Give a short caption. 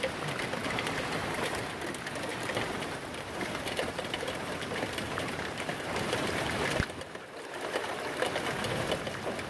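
Hailstones and rain pelting down in a dense, steady crackling patter, easing briefly a few times.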